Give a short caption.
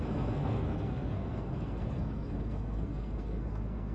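A 1941 Universal Carrier (Bren gun carrier) on the move, its Ford flathead V8 engine running under the clatter of its steel tracks.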